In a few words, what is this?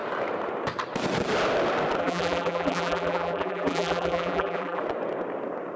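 fireworks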